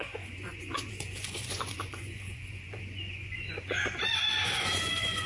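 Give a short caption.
Bantam junglefowl rooster crowing a few times, with short clucking calls between the crows.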